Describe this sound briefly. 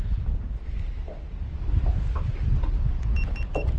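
Wind buffeting the microphone in a low, uneven rumble, over lake water lapping at the aluminium boat.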